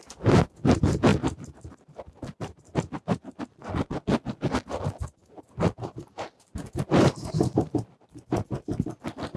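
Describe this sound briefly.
A small piece of sponge pounced repeatedly on a canvas, dabbing on acrylic paint: quick runs of soft taps and light scratches in bursts with short pauses between.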